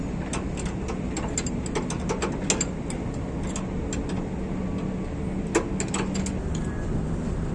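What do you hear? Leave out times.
Irregular sharp metallic clinks and clicks of hand tools and small metal parts being handled, over a steady low hum.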